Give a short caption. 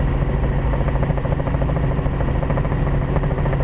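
Small plane's piston engine and propeller running steadily in flight, heard from inside the cockpit as a constant low hum with overtones and no change in pitch.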